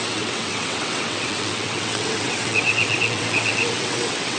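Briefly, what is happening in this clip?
Bees buzzing faintly over a field of flowering milkweed, heard as a low hum against a steady outdoor hiss.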